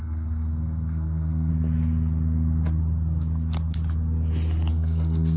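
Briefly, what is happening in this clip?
Plastic photo-album sleeves crinkling and clicking as a ring-binder page is turned.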